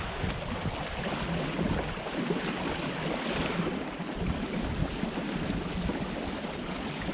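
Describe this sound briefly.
Wind buffeting the microphone over the rush and slap of choppy water along the hull of a Wayfarer sailing dinghy under sail.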